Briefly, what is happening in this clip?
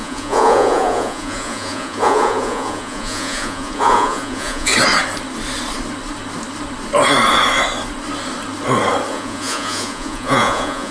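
A man breathing hard from exertion on an exercise bike.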